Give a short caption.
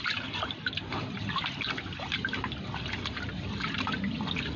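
Rice being washed by hand in a metal pot: water sloshing and splashing as a hand swishes the grains around.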